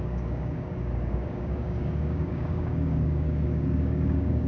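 A motor vehicle engine running nearby: a low, steady rumbling hum that grows somewhat louder and shifts in pitch about halfway through.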